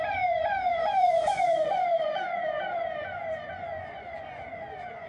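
Siren on a motorcade escort vehicle: a repeated falling wail, about two sweeps a second. It is loudest in the first two seconds and fades as the vehicle passes.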